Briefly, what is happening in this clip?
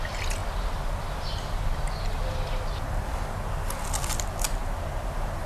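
A thin stream of liquid poured into a glass, a faint steady trickle.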